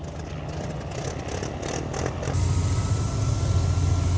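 Battery-electric remote-controlled helicopter tug driving unloaded across a hangar floor: a low motor hum with a faint steady whine that swells up about halfway through, with a few light rattles before it.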